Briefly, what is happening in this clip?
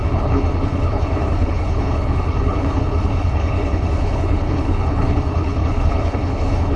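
Off-road vehicle's engine idling steadily.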